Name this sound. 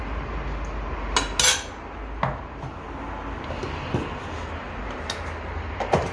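pan and utensil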